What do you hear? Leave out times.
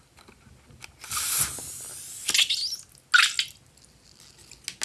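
Filled rubber balloon squeaking and rubbing under fingers as it is squeezed.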